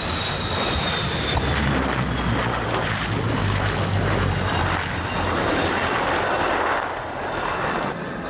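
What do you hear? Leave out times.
MiG-29's twin turbofan engines whining with a slowly falling pitch as the jet touches down.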